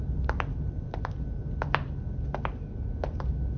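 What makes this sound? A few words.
tapping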